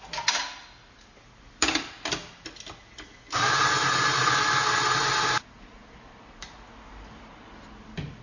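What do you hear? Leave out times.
Sharp metal knocks and clatter from an espresso portafilter and tools being handled.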